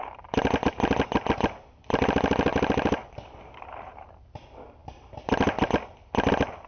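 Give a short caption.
Proto Rail electropneumatic paintball marker firing rapid strings of shots in several bursts.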